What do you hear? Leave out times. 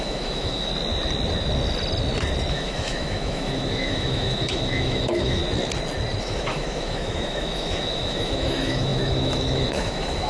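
Night insects, crickets, trilling steadily at a high pitch over a low hiss.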